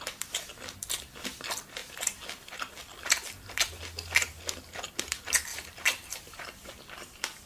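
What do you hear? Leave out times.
Close-up chewing of corn-tortilla carne asada tacos: soft, irregular wet mouth clicks and crunches.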